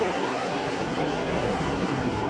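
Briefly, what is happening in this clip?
Surf breaking and washing up a sandy beach.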